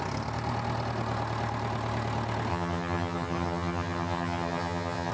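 1964 David Brown 880 Implematic tractor's diesel engine idling steadily while warming up after a cold start.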